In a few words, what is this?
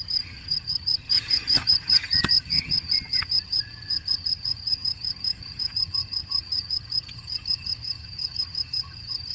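cricket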